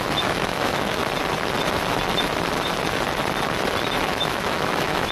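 Steady rain falling, a dense even patter of drops.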